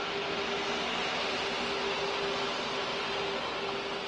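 Airbus A340-600's Rolls-Royce Trent 500 jet engines running at taxi power: a steady whine over an even rush of jet noise.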